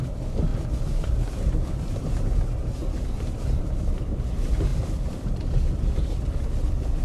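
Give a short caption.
Pickup truck driving on a rough dirt track, heard from inside the cab: a steady low rumble of engine and tyres, with scattered knocks and rattles.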